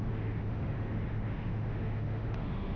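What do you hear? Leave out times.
Motorcycle riding at a steady cruising speed: a constant low engine hum under heavy rushing wind and road noise.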